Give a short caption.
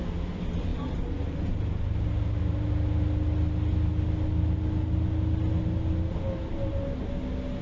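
Cabin sound of an Iveco Urbanway 18 articulated bus with a natural-gas (CNG) engine on the move: a steady engine and driveline whine over road rumble.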